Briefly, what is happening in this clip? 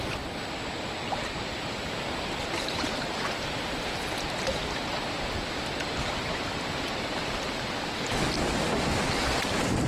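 Rushing white water tumbling over a river weir and rapids, a steady roar of noise that grows louder in steps as the kayak closes in, with a few short knocks.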